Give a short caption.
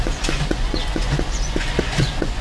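A stone edging slab being tapped down into its wet concrete bed.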